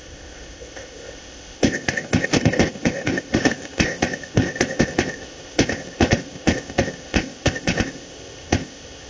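Paintball marker firing rapid shots, about three to four a second, in two strings with a short pause between and one last lone shot. The sharp pops begin about two seconds in.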